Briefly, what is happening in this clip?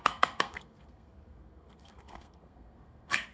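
Plastic wrapper of a Kinder Joy egg crinkling and tearing as it is unwrapped by hand, with the plastic capsule and its peel-off lid handled and opened. The crinkling comes in several short bursts, with single sharp clicks between them.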